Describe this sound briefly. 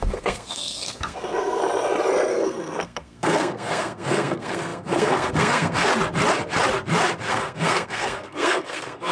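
Sawing 3/4-inch plywood.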